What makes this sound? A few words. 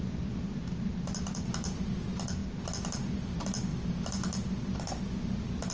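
computer keyboard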